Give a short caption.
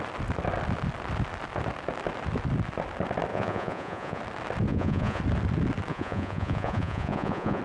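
Daytime aerial fireworks: a dense, continuous crackle of many small pops and reports, like rain.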